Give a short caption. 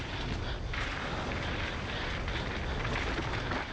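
Enduro motorcycle engine running while being ridden, mixed with heavy wind buffeting on the helmet camera's microphone.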